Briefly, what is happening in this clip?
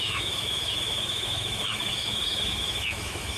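Night insect chorus of crickets: a steady high trill.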